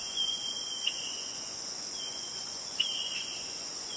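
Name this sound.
insects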